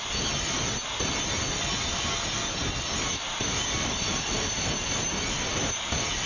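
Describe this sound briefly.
Angle grinder with an abrasive flap disc grinding the steel blade of an old rusty meat cleaver.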